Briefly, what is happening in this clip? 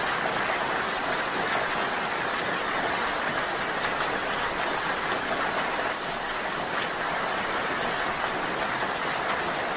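Steady rain falling: an even hiss of many drops, with scattered sharper drop ticks.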